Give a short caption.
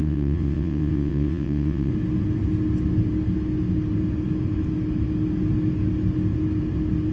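Steady cabin hum of an Airbus A330-300 taxiing on the ground, engines at low power, with a constant low tone over the rumble.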